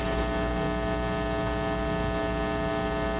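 Steady electrical mains hum with a faint buzz, at a low level.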